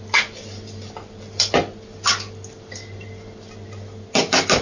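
Scattered light clicks and knocks of a tuna tin being tipped out and handled over a plastic salad bowl, with a cluster of three louder knocks about four and a half seconds in. A steady low hum runs underneath.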